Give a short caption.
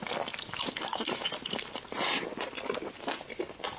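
Close-miked eating of a roasted lamb head by hand: chewing, wet mouth noises and irregular crunches and bites, coming thick and uneven throughout.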